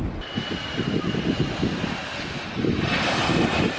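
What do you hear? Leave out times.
Airbus A320's twin turbofan engines at take-off thrust as the airliner climbs away just after lift-off.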